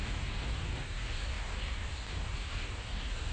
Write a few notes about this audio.
morgendliches ambiente im friedenspark, kindergartenbesucher, strassenverkehr, vögel, jogger und ein zug, soundmap: cologne/ nrw, project: social ambiences/ listen to the people - in & outdoor nearfield recordings